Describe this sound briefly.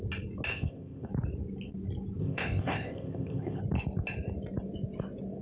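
Irregular light clinks and taps of plates, glass bowls and cutlery on a table, scattered throughout, over a steady low hum.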